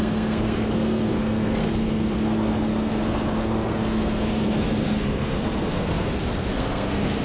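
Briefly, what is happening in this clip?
Jet ski engine running at cruising speed, a steady droning note, mixed with wind buffeting the microphone and water rushing against the hull.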